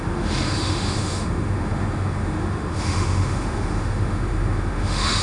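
Sleeping man breathing heavily: three hissing breaths come roughly every two and a half seconds over a steady low hum.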